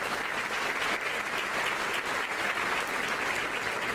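A large audience applauding steadily, with many hands clapping at once.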